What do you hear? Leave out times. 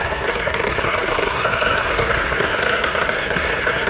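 Radio-controlled car's motor running, its pitch rising and falling with the throttle, with rattling of the chassis on the asphalt. It eases off several times, briefly dropping in level.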